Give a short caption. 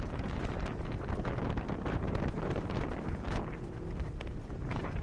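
Polaris RZR side-by-side driving along a bumpy dirt trail, its engine and drivetrain noise mixed with heavy wind buffeting on the open-cab microphone.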